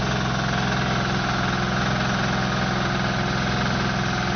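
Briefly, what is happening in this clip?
Small diesel engine running at a steady speed, belt-driving a rice milling machine as paddy is fed through it.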